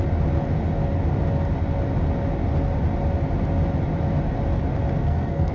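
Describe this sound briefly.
Steady cabin noise of a jet airliner in flight: engine and airflow noise heard from a window seat over the wing, heaviest in the low end, with a thin steady whine held on one note running through it.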